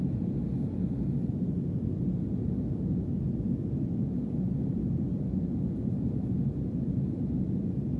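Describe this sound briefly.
Jet airliner cabin noise in flight: the steady low rumble of the engines and airflow, heard from a window seat inside the cabin.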